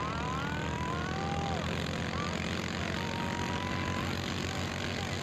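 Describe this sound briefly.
Modified rice-tractor engines running hard as they race through a muddy paddy, with lively shouting voices over them.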